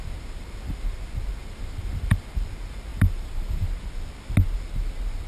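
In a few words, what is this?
click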